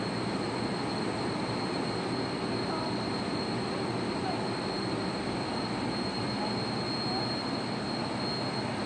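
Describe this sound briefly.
Screw-compressor water chillers running in a chiller plant: a steady mechanical drone with a constant high-pitched whine over it.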